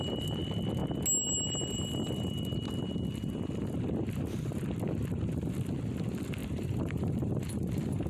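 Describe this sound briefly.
Bicycle rolling along a dirt trail, with steady wind and tyre rumble.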